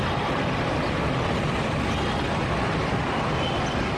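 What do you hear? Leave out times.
Twin jet engines of an Airbus A321neo at takeoff power during its takeoff roll: a steady, even rumble, strongest in the low end.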